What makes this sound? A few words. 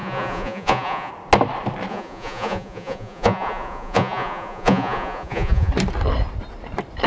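log splitting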